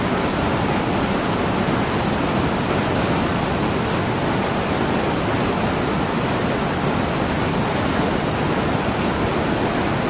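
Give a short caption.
Small waterfall and mountain stream rushing steadily over boulders.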